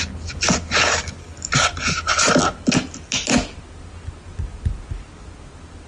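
A run of light, irregular clicks and taps, like hands working at something on a table, for about four seconds, then only a faint low hum.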